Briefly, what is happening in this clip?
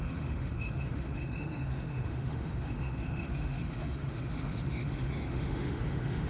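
Light aircraft's engine and propeller running steadily with wind rush, heard from inside the cockpit during a climb. Faint whistling tones slowly rise and fall above it.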